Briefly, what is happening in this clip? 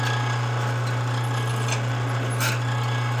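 Delta drill press running steadily, its cobalt bit drilling a 3/16-inch hole through a hardened stainless steel orthotic knee-joint casting. A few sharp clicks come through the motor noise.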